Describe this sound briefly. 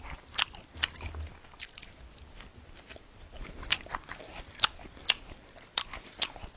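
A person chewing and biting food close to a microphone.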